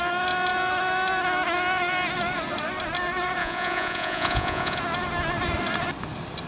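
Green-eyed flower bee buzzing in flight, a steady hum whose pitch wavers slightly as it hovers, cutting off suddenly about six seconds in.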